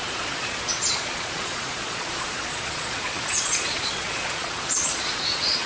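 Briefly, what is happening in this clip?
Forest ambience.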